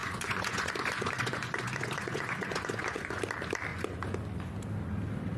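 Audience applauding: a dense patter of hand claps that thins out and dies away about four seconds in.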